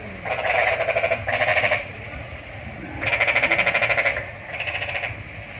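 An animal calling in five short bursts, each a fast pulsing trill about half a second to a second long, the longest near the middle.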